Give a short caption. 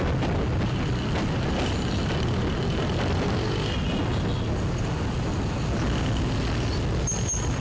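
Steady road noise while riding a motorbike through city traffic: engine hum and rushing air, with other motor traffic around.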